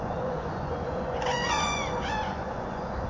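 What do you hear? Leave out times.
Common cranes calling.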